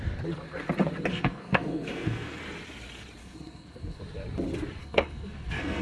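Orbeez water beads pouring from a plastic bucket into a plastic trough, a wet rushing pour with a few sharp knocks of the bucket against the rim.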